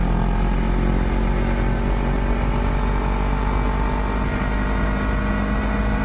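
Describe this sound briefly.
Honda CBR250RR's engine running under way as the bike is ridden, its note climbing in pitch and dropping back at a few gear changes, with steady wind rush over the on-board microphone.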